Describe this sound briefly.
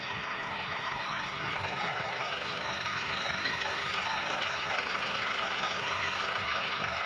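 Engine idling steadily, with a few sharp metallic knocks.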